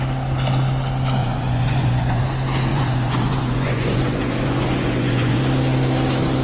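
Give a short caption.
Steady low drone of a boat engine running out on the water.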